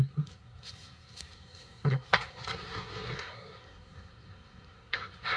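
Metal snake stick knocking and scraping against the inside of a plastic bucket: a few sharp clacks at the start, a loud pair about one and a half seconds in, and another cluster near the end.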